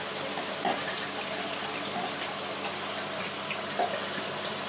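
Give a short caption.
Aquarium system running: steady trickling and bubbling water over a faint steady hum of pumps.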